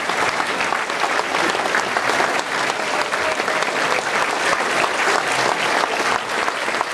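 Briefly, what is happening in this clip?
Large crowd of graduates and audience clapping.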